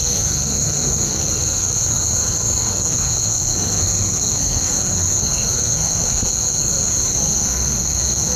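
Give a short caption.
Steady chorus of insects, cricket-like, trilling in an unbroken high band.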